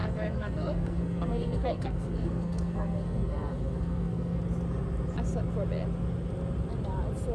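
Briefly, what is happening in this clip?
Passenger airliner cabin noise: a steady low drone and rumble with a constant hum, with faint voices over it.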